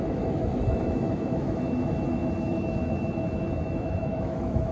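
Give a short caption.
Jet engines of a Boeing airliner taxiing at low thrust: a steady rumble with a held whine, and a faint high tone that comes and goes.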